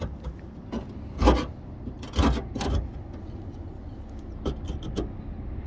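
Hand chisel scraping and chipping at flaking rust and paint on the steel panel below a Ford Cortina Mk4's side window. It comes as short, uneven scrapes and small knocks, strongest a couple of times in the middle.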